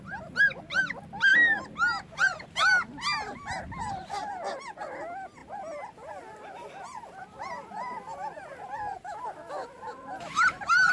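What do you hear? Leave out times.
A litter of young shepherd-dog puppies whining and yelping, calling for their absent mother.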